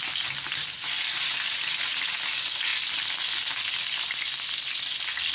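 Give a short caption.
Oil sizzling around whole tomatoes frying in a pan.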